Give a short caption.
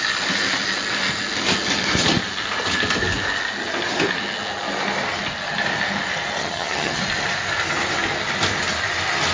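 Bachmann Thomas model locomotive running on the layout's track: a steady high whine from its small electric motor over the rattle of wheels on rail, with a few sharp clicks.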